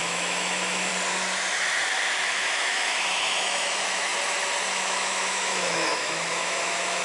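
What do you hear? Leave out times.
Electric biscuit joiner running steadily with a high whine while cutting slots for 20 mm biscuits in the edge of a wooden board.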